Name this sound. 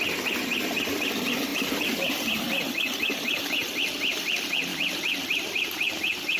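running water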